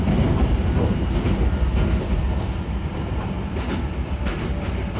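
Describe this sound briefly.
Hankyu 9300-series electric train running, heard inside the car by the doors.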